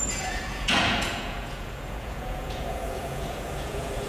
silent space within the empty congress centre space at tv tower, alexanderplatz berlin. sound of an elevator and hum of air conditioner, voices from outside.
Berlin, Germany, 21 May 2011, 21:10